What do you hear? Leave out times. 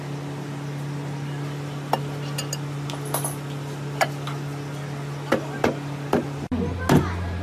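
Aluminium crankcase cover of a small four-stroke generator engine being fitted onto the sealed crankcase: light metal clicks as it is set in place.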